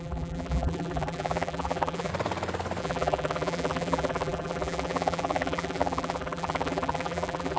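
Helicopter running steadily: a fast, even rotor chop over a low engine hum, building up about half a second in.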